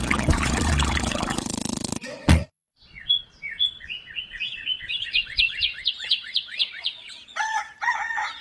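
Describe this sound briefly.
Water pouring and splashing from a miniature toy hand pump into a muddy puddle, over a steady low hum.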